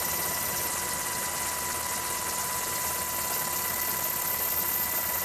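Steady helicopter noise from the engine and rotor, with a thin steady high whine over it.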